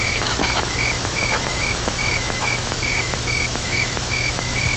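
Crickets chirping in a steady, even rhythm, about two chirps a second, over a faint low hum, with a few faint clicks.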